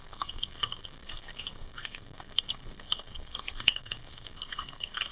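Typing on a computer keyboard: a quiet, quick and irregular run of key clicks, several a second, as a sentence is typed.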